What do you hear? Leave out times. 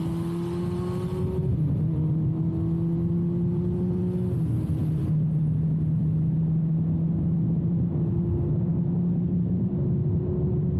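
2006 Suzuki GSX-R1000's inline-four through a full carbon/titanium Yoshimura exhaust.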